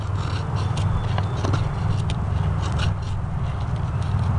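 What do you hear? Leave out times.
Scandi-ground bushcraft knife shaving a wooden stick: a run of short, irregular scrapes and clicks as the blade bites and peels off shavings, over a steady low rumble.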